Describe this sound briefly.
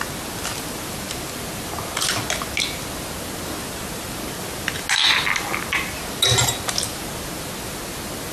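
Eggs being cracked one at a time over a glass measuring cup, with shells set down in a small dish: scattered sharp taps and clinks of eggshell on glassware.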